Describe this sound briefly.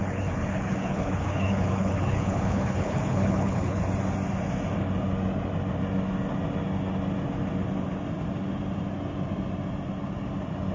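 Kubota DC68G Harvesking combine harvester running steadily while cutting and threshing ripe rice: a steady diesel engine hum under the whirr of its threshing machinery.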